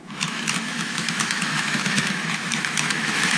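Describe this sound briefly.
TOMIX N-gauge JR 103-series model electric train running past on the layout track: a steady motor whir with quick, light clicking of the wheels on the rails.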